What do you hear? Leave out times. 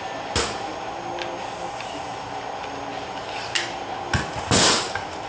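Scattered clusters of sharp metal clicks, taps and knocks as small steel valves, springs and retaining pins are handled and pushed into a TH350 automatic transmission's aluminum valve body, over a steady background hum.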